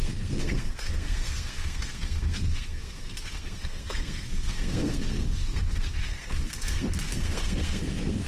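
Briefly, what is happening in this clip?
Mountain bike riding fast down a wet dirt forest trail: knobby tyres rolling and crackling over leaves and twigs, with sharp clicks and rattles from the bike over bumps, all over a steady low rumble of wind and jolts on the bike-mounted camera.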